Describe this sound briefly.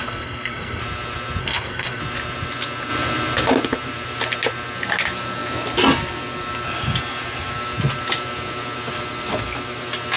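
Irregular clicks and light knocks of small hard objects being handled.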